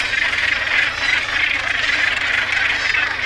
Bempton, UK - Gannet colony soundscape ...
Gannet colony soundscape ... RSPB Bempton Cliffs ... gannet calls and flight calls ... kittiwake calls ... lavalier mics in parabolic reflector ... warm ... sunny morning ...
Bridlington, UK, 22 July 2016